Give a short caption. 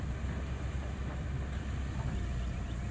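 Caterpillar 320 excavator's diesel engine running steadily while it digs.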